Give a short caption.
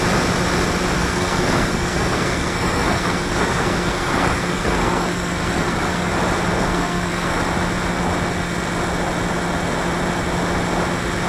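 Electric motor and propeller of a battery-powered radio-controlled aircraft, heard through its onboard camera.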